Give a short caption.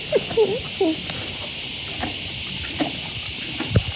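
A horse pulling at and chewing a hay bale.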